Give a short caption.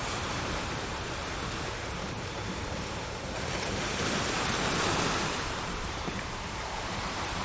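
Ocean surf.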